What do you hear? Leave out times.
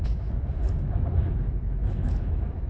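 Strong gusting wind buffeting a vehicle cab, heard from inside as a heavy, uneven low rumble.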